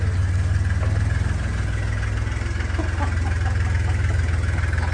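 A vehicle engine idling steadily, a low even rumble.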